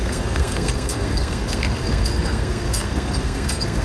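Vehicle driving along a rough, wet dirt road: a steady low rumble of engine and road noise, with scattered sharp ticks.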